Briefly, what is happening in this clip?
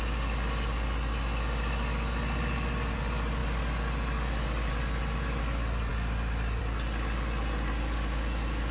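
Zetor tractor's diesel engine running steadily under load while ploughing, heard from inside the cab.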